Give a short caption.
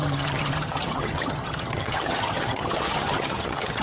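Water splashing and churning as a crowd of mallard ducks and Canada geese paddle and jostle at the surface, with irregular splashes over a steady low hum.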